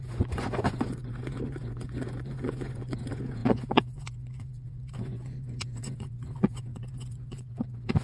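Scattered small clicks, taps and knocks of hands handling knife parts, brass pins and tools on a workbench during an epoxy glue-up of the handle, over a steady low hum. The sharpest knock comes about three and a half seconds in.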